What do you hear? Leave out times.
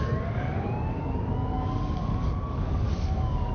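A siren wailing slowly.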